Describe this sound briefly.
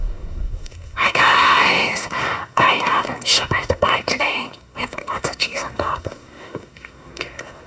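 A woman whispering close to the microphone, mixed with chewing and wet mouth sounds from eating cheesy shepherd's pie.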